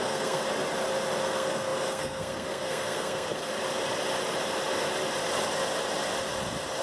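Scallop cutting machine running steadily while cutting a scalloped edge along fabric: an even mechanical hum with hiss over it, unchanging throughout.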